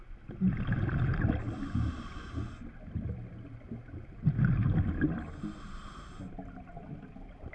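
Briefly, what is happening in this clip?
Scuba diver breathing through a regulator underwater.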